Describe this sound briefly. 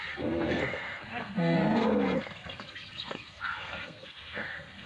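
Dromedary camels calling.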